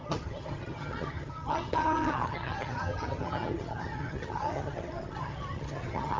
takasaki, public pool, ball play
a group of teenage boys playing water ball in the non swimmer pool. kids laughing, shouts, water movements and the smashed ball.
international city scapes - social ambiences